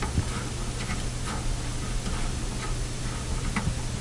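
Light, irregular clicking as a plastic pivot nut is turned by hand and unscrewed from the drain body of a bathroom sink's pop-up drain, over a low steady hum.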